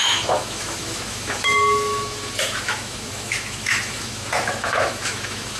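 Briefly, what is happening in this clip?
Kitchenware clinking and knocking: a spoon tapping against bowls and dishes while dough ingredients are added and mixed.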